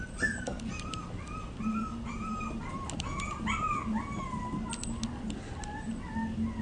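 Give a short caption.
Young Yorkipoo puppies yelping and whining as they play.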